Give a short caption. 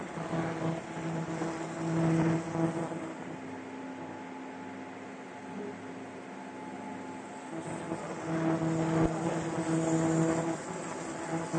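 Galvo fiber laser marking machine cutting through thin metal sheet: a steady buzzing hum with a high hiss, growing louder in stretches as the beam works along the cut.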